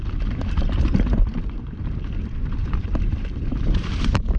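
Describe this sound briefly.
Mountain bike descending a rough downhill dirt trail at speed: wind rushing over the microphone, with a steady stream of knocks and rattles from the tyres and bike over the ground.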